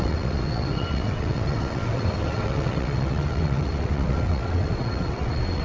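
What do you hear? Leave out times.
Heavy truck hauling an aircraft fuselage on a multi-axle road trailer.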